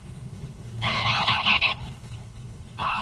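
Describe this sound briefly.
A flock of geese calling as it flies over.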